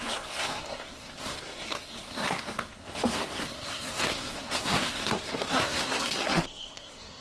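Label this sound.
footsteps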